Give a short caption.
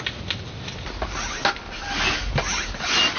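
Hands-on tent pitching: tent fabric rubbing and rustling, with scrapes, knocks and clatters of poles and fittings.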